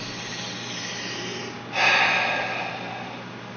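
A man breathing: a long breath drawn in for about two seconds, then a louder breath let out that fades over about a second, like a sigh while stretching back.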